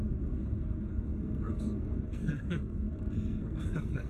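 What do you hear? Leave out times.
Steady low rumble of a car's road and engine noise heard from inside the cabin while driving.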